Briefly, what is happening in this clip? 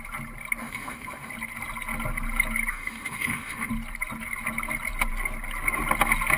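Water rushing and gurgling along the hull of a Solo sailing dinghy under way, with a low, gusty rumble of wind on the microphone.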